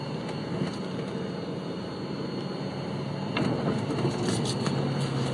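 Vehicle cabin noise: engine hum and tyre noise while driving slowly off an old wooden plank bridge onto a dirt road, with a single click about three and a half seconds in.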